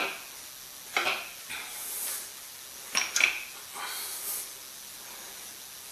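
Light metallic clinks and knocks of a steel clutch pressure plate and disc being handled and fitted against a Subaru engine, a handful of scattered taps a second or so apart.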